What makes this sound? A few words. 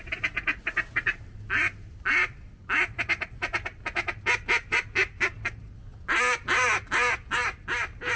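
duck call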